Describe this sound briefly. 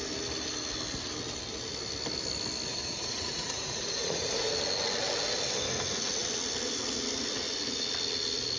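Märklin Z scale model train, a streamlined BR 05 locomotive with express coaches, running along the track.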